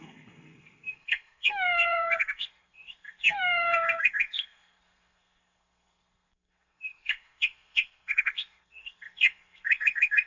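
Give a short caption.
Birds chirping in quick runs of high, rapid chirps, coming in three spells with quiet gaps between them.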